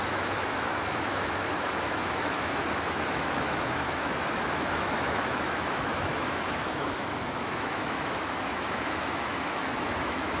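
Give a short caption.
Steady rush of a fast, shallow river running over a rocky bed, an even, unbroken water noise.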